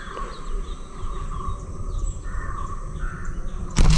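Birds chirping and insects in the background. About four seconds in comes one loud, sharp snap as the rubber-band fishing arrow gun is fired.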